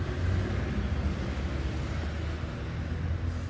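Steady low rumble with an even hiss of background noise, without speech.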